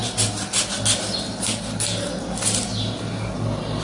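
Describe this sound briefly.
Scissors cutting a row of strips into a folded sheet of paper: a string of faint, short snips with the paper rustling.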